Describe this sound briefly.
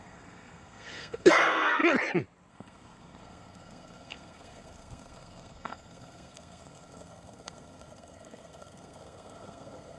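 The motors and auger of a 6x6 RC snowblower truck running steadily with a constant hum that slowly grows louder as it clears snow.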